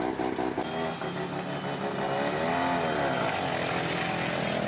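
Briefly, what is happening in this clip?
Turbocharged Mazda RX-7 (FD3S) drift car driven hard through slides, its engine revving up and down over and over with tyres squealing and skidding.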